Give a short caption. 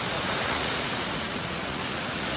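Sea surf breaking and surging over shoreline rocks: a loud, continuous rush of crashing waves.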